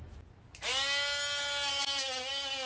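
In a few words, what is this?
oscillating multi-tool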